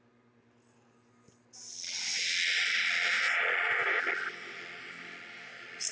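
A long hiss that starts about one and a half seconds in, is loudest a second or two later and then fades, followed by a few short clicks near the end.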